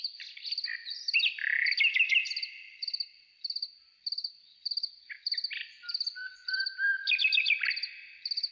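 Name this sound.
birds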